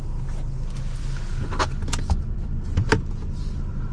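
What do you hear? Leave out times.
Steady low hum of the Audi S3's turbocharged four-cylinder idling, heard from inside the cabin. Many light clicks from fingers tapping the touchscreen and buttons run over it.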